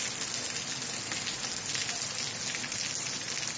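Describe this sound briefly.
Steady rain falling on standing floodwater: a dense, even hiss of many drops.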